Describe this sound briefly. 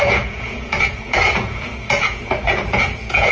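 A cooking utensil stirring food in a saucepan on an electric stove, scraping and knocking against the pot in quick, irregular strokes.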